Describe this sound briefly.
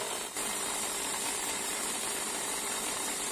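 Bench drill press running and drilling holes in small metal chassis parts, a steady motor hum under the cutting noise.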